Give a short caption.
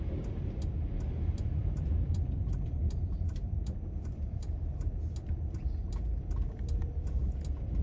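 A car driving on city streets: a steady low rumble of engine and road noise.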